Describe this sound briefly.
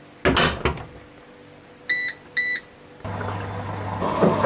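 Front-loading washing machine.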